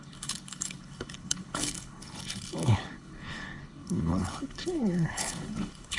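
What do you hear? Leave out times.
Handling noises in a plastic kayak while a small bass is landed.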